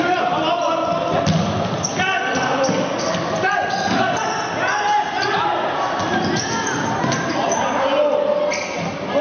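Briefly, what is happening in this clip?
Futsal match sounds echoing in a large sports hall: a ball being kicked and bouncing on the wooden court in short sharp strikes, over a steady mix of voices calling out.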